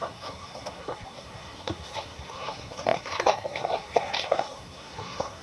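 An animal chewing food: soft, irregular crunches and clicks, busiest around the middle.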